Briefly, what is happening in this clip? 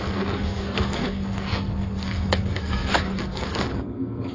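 Fresh ears of corn being husked by hand: green husks tearing and rustling against a plastic bag, a busy run of crackles and snaps.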